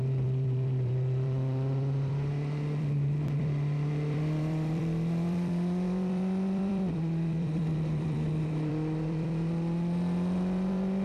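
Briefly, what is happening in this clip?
Onboard sound of a single-seater race car's engine under hard acceleration.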